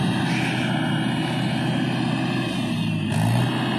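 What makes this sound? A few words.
tractor engine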